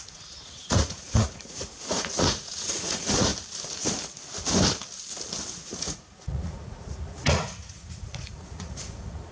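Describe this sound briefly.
Helko Werk Tasmanian axe chopping into a standing tree trunk to fell it.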